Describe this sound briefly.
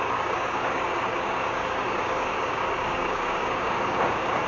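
Kyoto Tango Railway 'Akamatsu' diesel railcar pulling into a station platform: steady engine and wheel noise.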